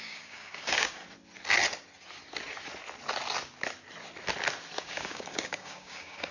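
Brown paper mailer bag being torn open with a pen tip and pulled apart by hand: irregular crinkling and tearing rustles of stiff paper, the loudest about one and one and a half seconds in.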